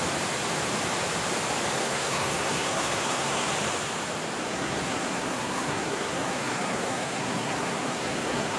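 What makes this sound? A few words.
stream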